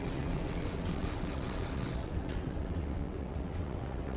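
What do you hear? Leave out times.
Steady low rumble with a hiss over it inside a container ship's wheelhouse in heavy seas: the ship's engine and hull vibration.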